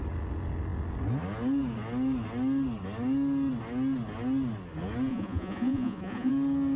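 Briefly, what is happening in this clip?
Arctic Cat M8000 mountain snowmobile's two-stroke twin engine ticking over low.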